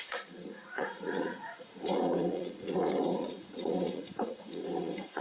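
The eccentric disc and drive arm of a dirty vintage power hacksaw being turned over by hand: uneven dry metal scraping and rubbing with a few sharp clicks.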